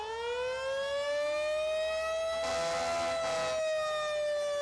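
Vintage fire engine's mechanical siren winding up to a loud wail that peaks near the middle and then slowly starts to wind down, while another siren tone is already sinking as it begins. A short hissing blast comes about two and a half seconds in.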